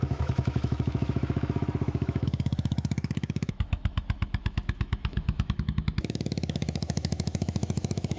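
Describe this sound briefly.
Modified Royal Enfield Bullet single-cylinder motorcycle engine running at low revs while the bike climbs a rough, rocky dirt track. The sound shifts abruptly several times, with stretches of separate, evenly spaced exhaust thumps.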